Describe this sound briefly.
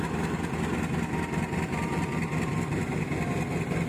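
CC 203 diesel-electric locomotive's engine running steadily as it pulls a passenger train away, with the coaches rolling past on the track.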